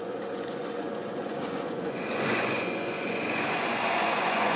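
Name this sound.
drill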